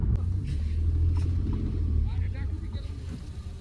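Car cabin noise while driving: a steady low engine and road rumble heard from inside the car, easing off toward the end as the car slows in traffic.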